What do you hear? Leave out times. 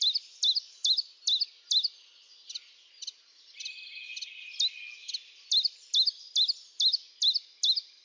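Songbirds singing.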